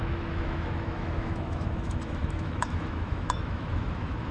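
Steady low rumble of distant road traffic, with a faint steady drone that fades out about halfway through and two short, sharp ticks a little past the middle.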